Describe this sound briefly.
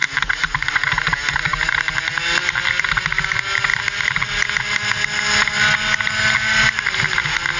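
125cc two-stroke kart engine at racing speed, its pitch climbing along the straights and falling away sharply several times when the driver lifts for the corners. Heard from the driver's helmet, with a steady rush of wind over it.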